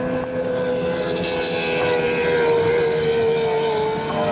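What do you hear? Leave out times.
Outboard engines of racing boats running at speed.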